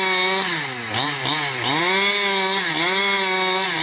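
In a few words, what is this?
chainsaw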